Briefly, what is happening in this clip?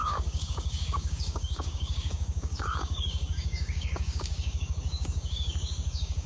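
Chickens clucking a few times, about five short clucks spread out, with thin high chirps in between. A steady low hum and faint ticking run underneath.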